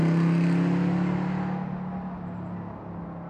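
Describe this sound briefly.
Car engine revving.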